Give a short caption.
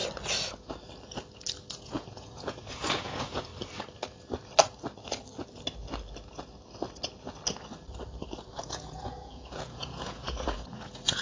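Close-miked eating of rice noodle soup.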